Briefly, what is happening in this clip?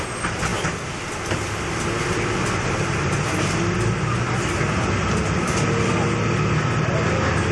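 Cabin sound of a MAN NL222 low-floor city bus under way: its diesel engine and road noise make a steady low rumble.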